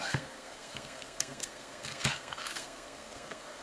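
A handful of light, irregular clicks and taps as a thin metal tool tip presses along a metal LED backlight strip, seating it flat on the reflector; the most prominent clicks come about a quarter second in and just past two seconds.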